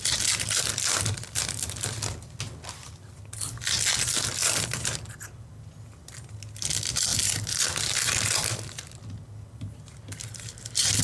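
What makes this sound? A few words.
card pack wrapper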